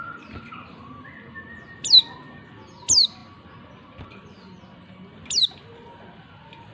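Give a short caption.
Female white-eye (pleci) calling.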